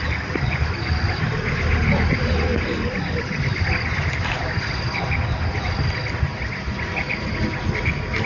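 Insects chirping steadily in the background, a dense run of short repeated chirps with a thin high tone that comes and goes. A few faint clicks and rustles come from leaves being picked by hand.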